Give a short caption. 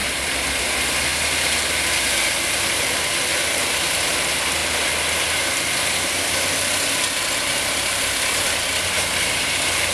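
Large truck-mounted wood chipper chipping a whole tree. Its engine runs under load with a low hum, under a continuous grinding, rattling noise from the cutting drum shredding trunk and branches. The sound stays loud and steady throughout.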